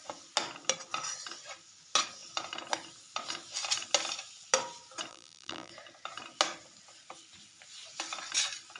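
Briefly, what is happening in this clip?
Metal slotted spatula scraping and knocking against a frying pan in quick, irregular strokes while stirring chopped dates and nuts over the heat.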